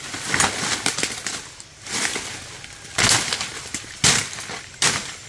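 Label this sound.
knocking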